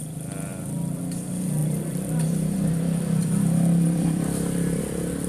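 A motor vehicle's engine passing close by, swelling to its loudest about three and a half seconds in and then fading.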